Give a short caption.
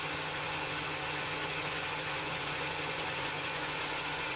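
Sieg C2 mini lathe running at speed with a steady hum and a high whine.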